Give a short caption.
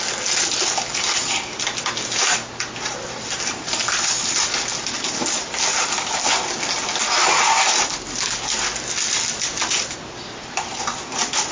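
A small cardboard box being handled and opened by a toddler: scattered light taps, clicks and rustles of card and paper.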